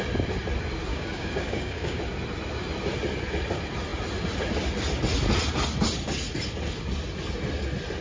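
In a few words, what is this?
freight train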